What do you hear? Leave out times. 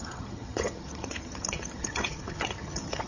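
Wet chewing of pelmeni in cream sauce, with irregular sharp mouth clicks and smacks scattered throughout.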